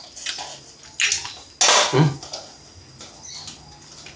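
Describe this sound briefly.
A sealed metal tin piggy bank being handled and pried at by hand, trying to open it.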